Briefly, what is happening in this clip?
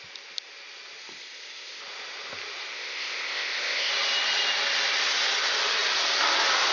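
Two freight trains passing close at speed.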